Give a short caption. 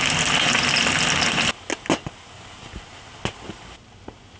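Kitchen cooking sounds. A pan is set on a gas hob over a steady hum.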